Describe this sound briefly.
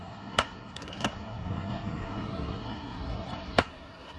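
Stunt scooter wheels rolling over concrete skatepark surfaces, with sharp clacks now and then as the scooter lands and strikes ledges.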